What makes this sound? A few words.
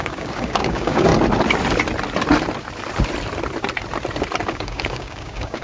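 rain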